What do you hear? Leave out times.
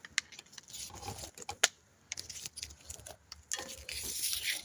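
Tape that holds brake cables to a bicycle drop handlebar being peeled and pulled away, in short, intermittent bursts of tearing and crinkling with small handling clicks.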